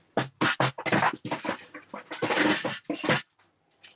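Sheets of patterned scrapbook paper being handled and slid over the work surface: a run of short rustles and scrapes, with a longer one past the middle, then quiet near the end.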